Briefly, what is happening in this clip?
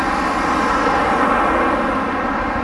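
Street traffic noise with a streetcar on the line.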